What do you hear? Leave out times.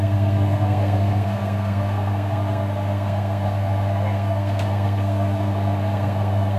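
Front-loading washing machine running with a steady low motor hum while it makes another attempt to start its spin.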